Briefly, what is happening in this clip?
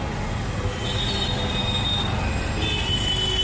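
Busy street traffic with engines running and vehicle horns honking over it.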